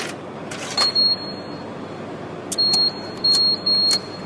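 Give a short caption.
Vending machine keypad beeping as its buttons are pressed.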